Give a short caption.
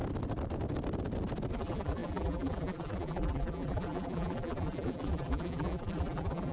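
Steady wind rush over the microphone mixed with the drone of a motorcycle cruising at a constant highway speed. The sound is unchanging throughout, with no gear changes or revs.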